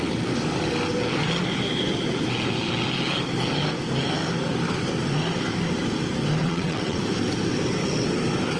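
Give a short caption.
Cummins diesel engines of Dodge mega trucks running hard in the mud, their pitch climbing again and again as they rev.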